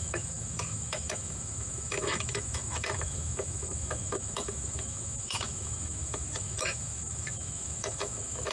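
A steady high-pitched insect drone, with about a dozen scattered light metallic clicks and taps from the hardware on the drop-hammer frame being handled as the roller screws are worked loose.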